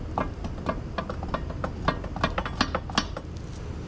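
A run of light, irregular clicks and taps, about three a second, over a steady low rumble.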